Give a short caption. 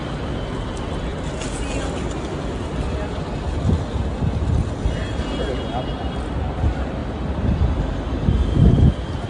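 Outdoor ambient noise: a steady traffic rumble with voices of people around.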